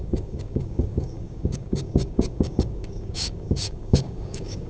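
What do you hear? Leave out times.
Felt-tip marker drawing quick short dashes on paper.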